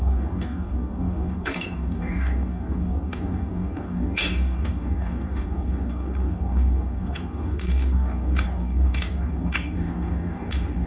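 Close-up eating sounds: chewing, with crisp snaps and crackles as stink-bean (sato) pods are split open by hand and the beans picked out, a handful of sharper cracks scattered through, over a low steady hum.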